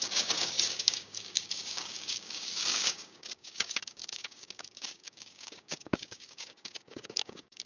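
Plastic bubble wrap and a bubble bag crinkling as they are handled for about three seconds. After that come scattered light clicks and taps of small 3D-printed plastic keychains being dropped into the bag.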